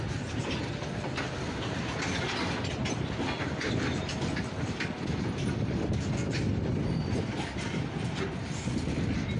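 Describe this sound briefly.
Loaded open freight wagons of a goods train rolling past, their wheels clattering in irregular knocks over rail joints above a steady rumble.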